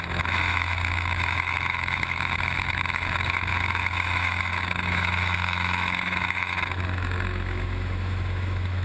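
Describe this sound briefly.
Engine of a small propeller-driven aerobatic plane droning steadily, with rushing air, heard from inside the cockpit.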